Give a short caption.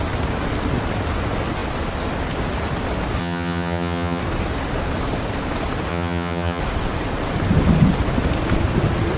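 Steady rain hissing, with thunder rumbling low now and then.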